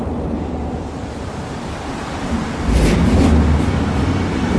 Norrmalm, Stockholm, Suecia - trains, cars and water
Creuament de camins, ponts i transports.
Crossing roads, ports and transport.
Cruce de caminos, puentes y transportes.